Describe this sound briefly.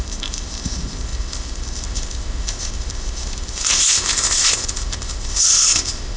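Hedgehog eating: two short bursts of crisp crunching and chewing.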